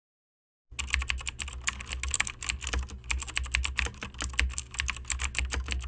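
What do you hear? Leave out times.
Computer keyboard typing.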